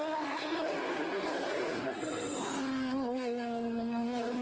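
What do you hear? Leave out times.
Porsche 911 race car's flat-six engine accelerating hard up a hillclimb course, its pitch climbing through each gear and dropping at the shifts.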